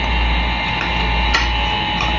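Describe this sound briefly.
Spoons clinking against a ceramic plate a few times.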